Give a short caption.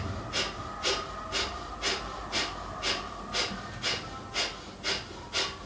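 Kapalabhati pranayama breathing.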